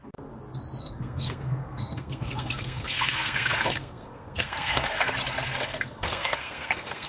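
Cold water pouring in a stream into a large empty stainless steel pot, splashing steadily with a brief lull about halfway.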